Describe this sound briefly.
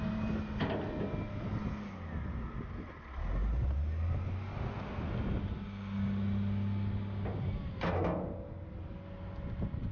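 A heavy vehicle's engine running steadily.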